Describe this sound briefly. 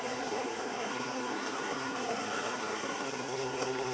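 Motorcycle engine running at cruising speed, heard from on the moving bike, over steady wind and road noise.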